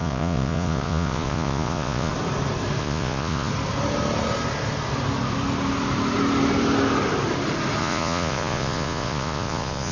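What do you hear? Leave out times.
Road traffic.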